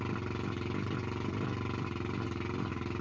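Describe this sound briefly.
1989 Mercury 100 two-stroke outboard motor at a steady fast idle, about 1200 to 1400 RPM.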